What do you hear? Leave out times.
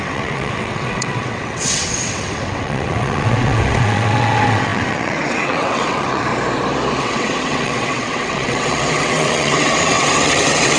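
City transit bus pulling away and driving past.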